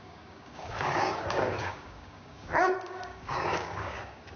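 A Giant Schnauzer and a bulldog tussling, with rough growling snarls in two bursts and one loud bark about halfway through.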